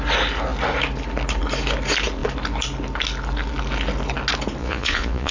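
Two people chewing and biting beef curry with rice eaten by hand: a stream of irregular, wet mouth clicks over a faint low hum.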